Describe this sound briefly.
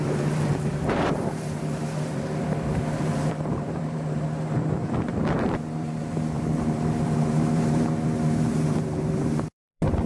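Outboard motor of a wooden river longboat running under way, with the rush of water and wind on the microphone.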